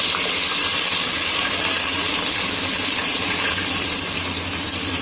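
Chopped onions sizzling loudly in hot mustard oil, a dense frying hiss that slowly eases off.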